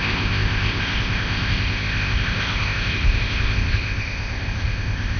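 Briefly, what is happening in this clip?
BMW S1000RR's inline-four engine running steadily under way, mixed with rushing wind and road noise on the onboard microphone.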